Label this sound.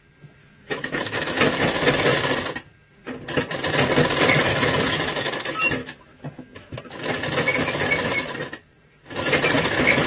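sewing machine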